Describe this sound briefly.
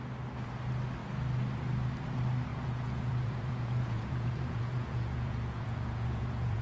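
Shallow, fast river water rushing and churning over its bed.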